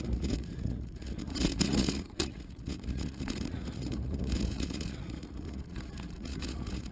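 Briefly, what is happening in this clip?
Mountain bike ridden fast over a dirt trail and gravel road: tyre rumble and crunch, with frequent rattles and knocks as it hits bumps, and wind on the microphone.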